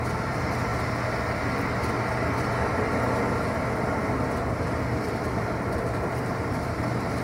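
Recorded ocean waves playing in the background: a steady, even rush of surf with a faint low hum beneath.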